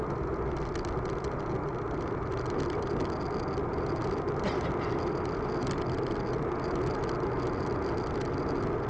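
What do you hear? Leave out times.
Steady engine and wind noise of a vehicle travelling along a road, loud and unchanging.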